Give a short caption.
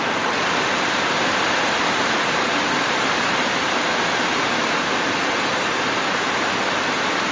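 A steady, even rushing hiss with no pauses.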